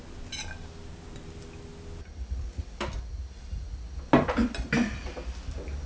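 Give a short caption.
Cutlery clinking and scraping against china plates and a serving bowl as food is served and eaten: a few scattered clinks.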